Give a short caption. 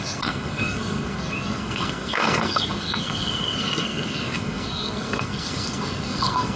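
Birds chirping on and off over a steady high-pitched insect buzz, with a few sharp knocks.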